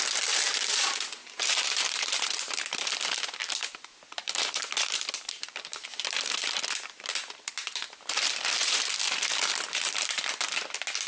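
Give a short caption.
Clear plastic bags crinkling as the plastic model-kit runners sealed inside them are handled and turned, in bursts with short pauses.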